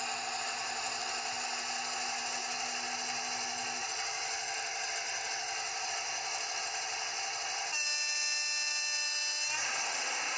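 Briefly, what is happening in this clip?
Sound-fitted model Class 55 Deltic diesel locomotive playing a steady diesel engine drone through its speaker as it runs.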